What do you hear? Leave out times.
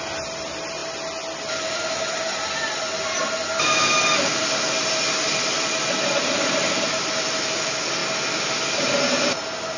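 Aircraft turbine running steadily: a continuous rushing hiss with a steady whine. The level shifts abruptly a few times.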